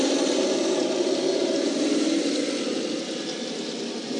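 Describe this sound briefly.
Radio-controlled Walker Bulldog model tank driving over grass: its drive motors and gearing whine and the pitch rises and falls as it moves and turns.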